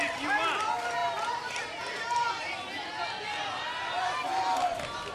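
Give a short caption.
Baseball crowd in the stands.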